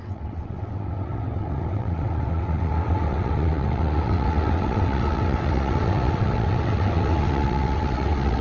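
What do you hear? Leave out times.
Diesel-hauled intermodal freight train crossing a steel truss bridge.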